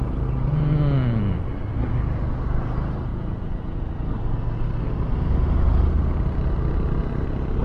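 Motorcycle engine running on the move, with wind rushing over the rider's microphone. About a second in, the engine note drops in pitch as the throttle eases off.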